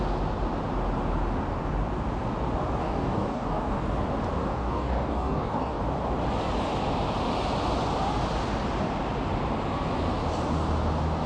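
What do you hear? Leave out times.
Steady city street traffic: engines running and idling.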